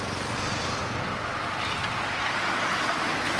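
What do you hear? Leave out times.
Road noise from passing vehicles.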